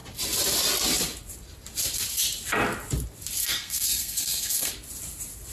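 Razor knife scoring a sheet of R-Tech rigid foam insulation board along a metal drywall T-square: a run of short, faint scratching strokes as the blade is drawn through the foam.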